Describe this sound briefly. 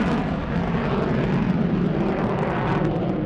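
Loud jet noise from a USAF F-35A Lightning II's single Pratt & Whitney F135 turbofan at high power as it passes low after takeoff and climbs steeply away.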